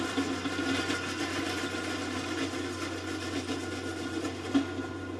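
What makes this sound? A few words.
heavy equipment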